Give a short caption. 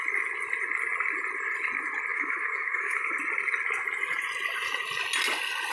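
Small stream running, a steady rush and gurgle of water, with a few faint knocks.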